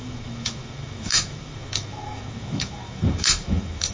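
Boker Magnum folding knife clicking as it is handled in the hand: a few short, sharp clicks from the blade and lock, two louder ones about two seconds apart with fainter ticks between.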